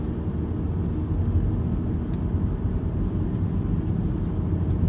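Wind buffeting the microphone of a bike-mounted camera on a fast road-bike descent, a steady low rumble.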